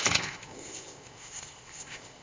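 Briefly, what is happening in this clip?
Scattered sharp clicks, taps and short clatters of small metal tools and parts handled on a workbench while a spring-loaded desoldering pump clears solder from a circuit board's through-holes.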